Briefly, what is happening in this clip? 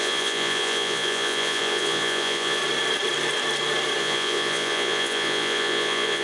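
Kenwood KMC011 Chef 750 W stand mixer running with its balloon whisk beating cheesecake mixture in the steel bowl: a steady motor whine.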